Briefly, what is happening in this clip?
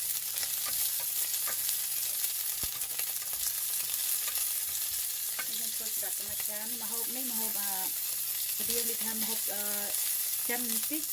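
Chopped onion, shiitake mushrooms and broccoli sizzling in hot oil in a nonstick pan while a wooden spatula stirs and scrapes them.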